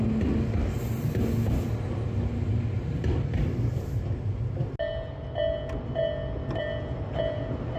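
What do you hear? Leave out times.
Electric commuter train running on the line, wheels clicking over the rail joints with a low rumble.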